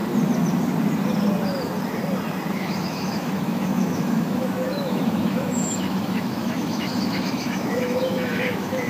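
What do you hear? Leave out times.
Outdoor birdsong: scattered short chirps and calls from small birds, with waterfowl calling now and then, over a low steady rumble.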